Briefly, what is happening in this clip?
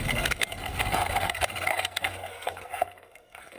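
Mountain bike rolling fast down a rocky dirt trail, heard from a camera on the bike: a loud rumble of wind on the microphone and tyres on gravel, with the bike rattling and clicking over stones.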